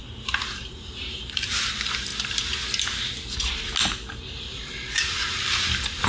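Hands handling a small transistor radio circuit board. Faint rustling and scraping are broken by a few sharp taps and clicks, the loudest about three and a half seconds in and another about a second later, as the board is turned over and laid down on a silicone work mat.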